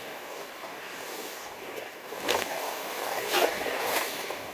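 Shallow seawater washing and sloshing over a reef flat, with a few louder splashes about two to four seconds in.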